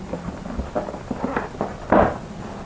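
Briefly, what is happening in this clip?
Thin clear plastic clamshell food box being pried open by hand: quiet crinkling and tapping of the plastic.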